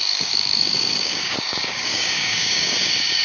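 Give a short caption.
Handheld electric drill spinning a small wire brush against a rusty steel wrench to strip the rust.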